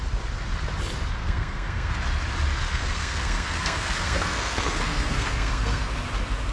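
Winter street ambience under a steady low rumble, with a vehicle passing: its tyre noise swells to its loudest midway and then fades. A few faint footsteps in snow click through it.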